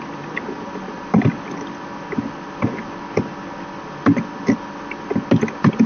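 Computer keyboard keystrokes, irregular single clicks at first and a quicker run of several clicks about two-thirds of the way through.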